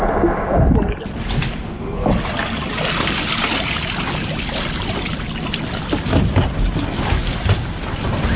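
Muffled at first, then about a second and a half in the sound opens up into water pouring and dripping off a crab pot as it is hauled out of the sea, with scattered knocks of the pot's frame.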